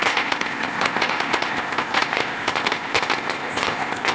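Fireworks going off: a fast, irregular run of sharp cracks and bangs, several a second without a break.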